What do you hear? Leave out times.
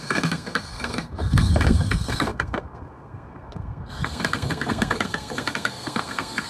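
Rotary cleaning rod spinning inside a lint-clogged rooftop dryer vent, clattering against the metal vent cap as it clears the lint.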